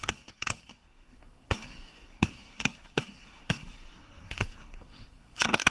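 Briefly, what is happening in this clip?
Hand-fired fireworks display heard from the firing line: a rapid, irregular series of sharp booms and pops as shells launch from the mortar racks and burst overhead.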